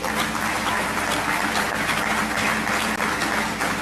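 Audience applauding: many hand claps that start suddenly together and carry on steadily, faint.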